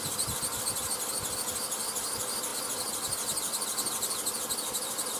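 Yanmar YM1500 tractor's diesel engine idling steadily, an engine the owner thinks is starting to overheat while its clutch stays stuck and will not disengage.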